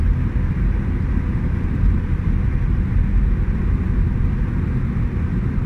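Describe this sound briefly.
Inside a car's cabin at highway speed.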